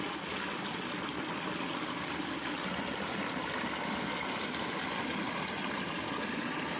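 A small forest stream pouring steadily through a narrow gap between mossy boulders and splashing into a pool below, heard as a continuous close-up rush of water.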